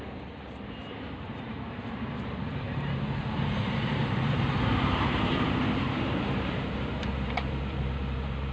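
Engine noise from a passing vehicle swells to a peak about five seconds in, then fades. A short click comes near the end.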